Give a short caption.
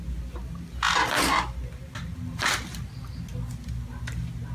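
Neck joints cracking during chiropractic neck adjustments.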